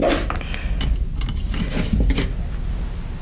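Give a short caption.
Light, irregular clicks and ticks of small screws and metal parts being handled by hand as a paintball pistol's stock assembly is fitted, over a steady low hum.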